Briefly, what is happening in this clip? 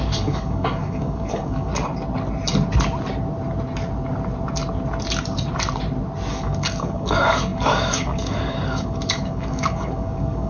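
A person chewing fried chicken and pizza with the mouth open to the sound, giving many small crunchy and wet clicks.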